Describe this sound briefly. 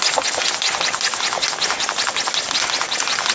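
Red hand-held ball pump inflating a rugby ball through an inflation needle.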